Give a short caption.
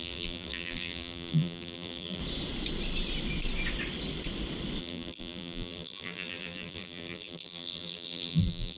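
Woodland birds chirping, with sparse sharp crackles and pops from a small stick campfire and a few soft low thuds.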